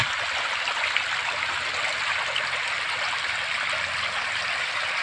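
Water rushing steadily down a narrow concrete irrigation channel, an even splashing flow that eases slightly near the end.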